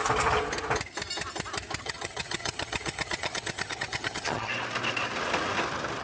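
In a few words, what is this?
engine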